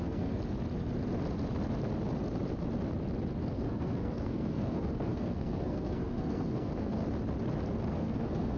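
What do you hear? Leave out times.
Caterham 420R's 2.0-litre Ford Duratec four-cylinder engine running hard at racing speed, heard through wind rush on an open-cockpit onboard microphone.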